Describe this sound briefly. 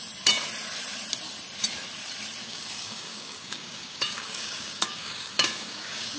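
Bottle gourd cubes sizzling in a steel wok, with a metal spatula stirring, scraping and knocking against the pan.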